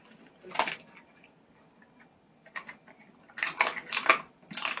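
A dog chewing a hard dried beef-tongue-skin jerky: faint, sharp crunches, one about a second in, another near three seconds, then a quick run of them toward the end.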